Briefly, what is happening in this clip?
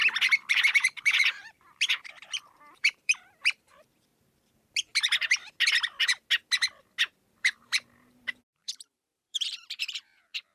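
Mouse squeaking.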